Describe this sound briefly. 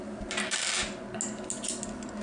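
Small hard parts, such as screws and small metal pieces, being handled and set down on a wooden desk during a speaker teardown.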